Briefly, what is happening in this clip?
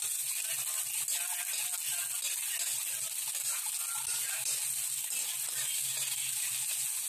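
Sliced onion, ginger and garlic sizzling and crackling in hot oil in a wok, with a metal spoon scraping and tapping against the pan as they are stirred.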